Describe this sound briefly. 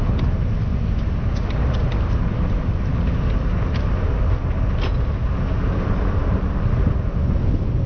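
Steady wind noise on the microphone of a moving bicycle, mixed with tyre noise and nearby car traffic, with occasional light clicks and rattles.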